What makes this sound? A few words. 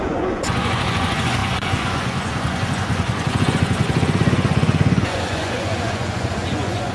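bus engine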